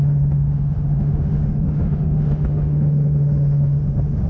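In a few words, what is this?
motorcycle engine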